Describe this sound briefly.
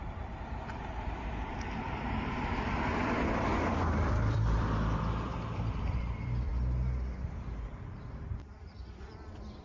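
A car drives past.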